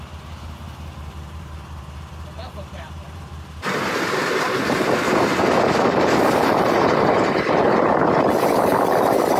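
An engine idles with a steady low pulsing hum. About three and a half seconds in, a loud, dense rushing rattle takes over and grows louder: the seed tender running soybeans through its auger and chute, as a test of whether the replaced shear bolt has cured the auger binding.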